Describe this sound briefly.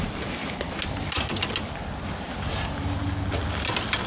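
Metal golf club irons clinking against one another as they are pulled and shuffled in a golf bag: a scattering of sharp clinks, over a steady low rumble.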